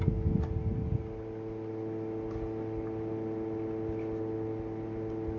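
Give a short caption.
Fan of a small battery-powered evaporative air cooler running with a steady whirring hum.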